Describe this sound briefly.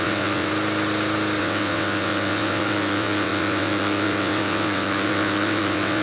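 2016 Yard Machines 20-inch push mower's overhead-valve engine starting: a few clicks and rattles.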